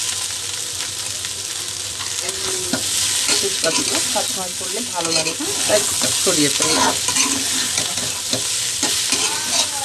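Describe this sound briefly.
Metal spatula stirring and scraping cauliflower and papaya curry around a sizzling steel karai.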